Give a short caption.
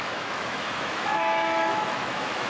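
ALCo diesel locomotive engine working hard as the train approaches, a loud steady roar of engine and exhaust.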